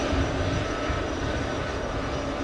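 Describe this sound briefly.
Air Canada Airbus A220-300's Pratt & Whitney PW1500G geared turbofan engines running at low taxi power as the jet rolls onto the runway. A steady jet rush with a held low hum.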